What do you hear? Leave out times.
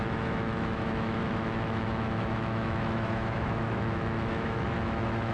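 Ultralight aircraft engine and propeller running steadily in level flight, heard from on board as a constant drone with a stack of even tones.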